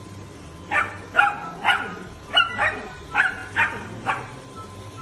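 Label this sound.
dog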